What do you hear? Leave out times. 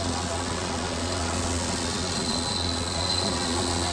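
Ikarus Eco 8 electric RC helicopter in flight: a steady high-pitched whine from its electric motor and drive, with a low hum underneath. The whine wavers slightly in pitch as the helicopter manoeuvres.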